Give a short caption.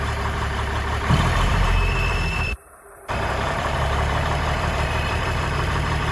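Diesel engine of a 1995 Kenworth T800 dump truck running steadily at idle while the hydraulic hoist raises and lowers the dump bed.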